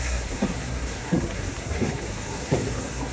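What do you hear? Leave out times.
Car on the move: a steady low rumble of road and engine noise.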